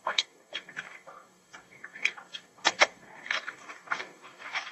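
A man chewing and eating at close range: soft wet smacks and clicks at irregular intervals, with two sharp clicks about two and a half seconds in.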